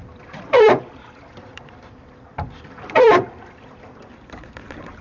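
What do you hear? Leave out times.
Wooden oar of a foot-rowed canal boat creaking at its pivot with each stroke: a short knock.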